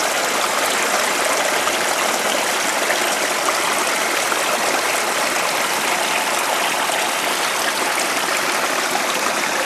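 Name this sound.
stream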